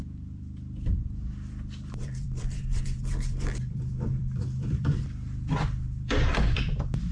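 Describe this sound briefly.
Knocks, bumps and clicks of an interior door being set into its framed opening.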